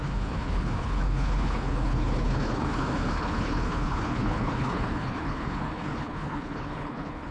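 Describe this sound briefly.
A motor vehicle passing close by.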